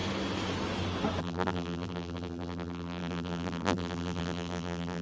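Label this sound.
van engine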